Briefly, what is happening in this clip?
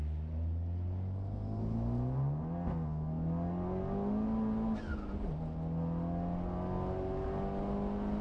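Honda Civic Type-R FK8's turbocharged 2.0-litre four-cylinder, heard from inside the cabin, accelerating hard through the gears of its six-speed manual.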